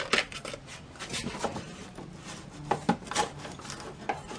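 Irregular light clicks, taps and scrapes of a screwdriver and fingers working against the metal chassis and cabinet of a vintage tube radio.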